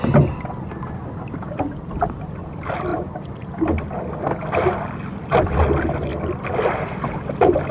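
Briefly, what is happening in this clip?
Small outrigger canoe rocking at sea: water sloshing against the hull and wind on the microphone, with scattered knocks and thumps against the boat as a caught fish is handled in the hull.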